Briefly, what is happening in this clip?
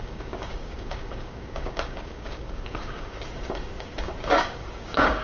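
Scattered small taps, knocks and short rubbing scrapes of hands at a hobby bench: a sponge dabbing rust texture from a jar onto a small laser-cut wooden model, and the model handled on a cutting mat.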